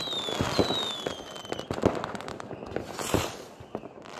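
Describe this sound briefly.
New Year fireworks: a dense run of bangs and crackling from rockets and firecrackers.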